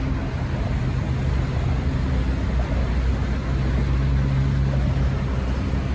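Steady outdoor background noise: a low hum with a broad, even rush over it, of the traffic or machinery kind.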